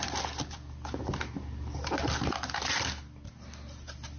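Plastic parts bags crinkling and rustling as they are handled, with scattered clicks and taps; busiest about two to three seconds in, then quieter.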